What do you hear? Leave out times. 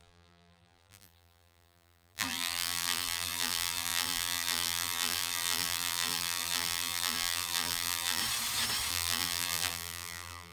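Mahindra Jeetho minivan engine being cranked by the starter on a cold start, in three long bursts with an even, rhythmic chug.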